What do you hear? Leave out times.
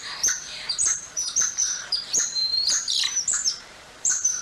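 Golden lion tamarin calling.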